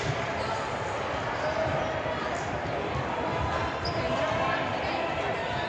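Busy multi-court volleyball gym: volleyballs being hit and bouncing at scattered moments over a steady din of indistinct voices, all echoing in the large hall.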